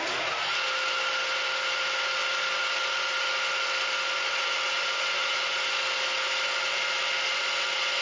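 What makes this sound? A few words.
lathe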